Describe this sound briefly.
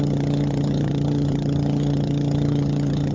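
Honda Grom's 125 cc single-cylinder engine running through an aftermarket stainless exhaust with the baffle fitted, heard from the bike while riding at easy cruising revs around 5,000 rpm.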